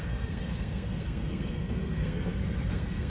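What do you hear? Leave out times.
Covered hopper cars of a grain train rolling past at close range: a steady rumble of steel wheels on the rails.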